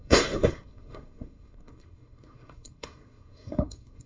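Handling noise: a loud scraping rustle about half a second in, then a few scattered light clicks and knocks, as the handheld camera is moved.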